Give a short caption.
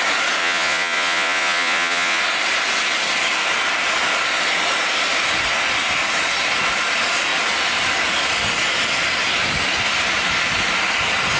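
Steady loud hiss of steam escaping from standing steam locomotive 35028 Clan Line, a rebuilt Southern Railway Merchant Navy class 4-6-2.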